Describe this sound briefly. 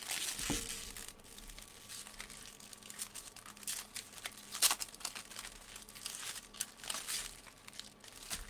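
Foil wrappers of Mosaic Serie A trading-card packs crinkling and tearing as the packs are handled and ripped open by hand. It comes as irregular crackles.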